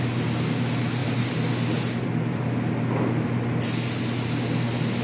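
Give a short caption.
Gravity-feed compressed-air paint spray gun hissing steadily as paint is laid on, over a steady low hum.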